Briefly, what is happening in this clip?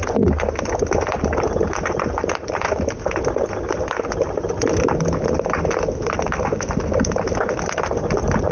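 Underwater ambience: a dense, irregular crackle of clicks over a low rumble.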